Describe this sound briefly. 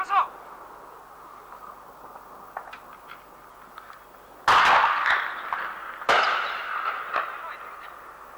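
Explosions from an air raid on an airfield.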